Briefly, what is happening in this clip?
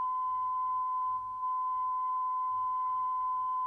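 Channel 4 test-card line-up tone.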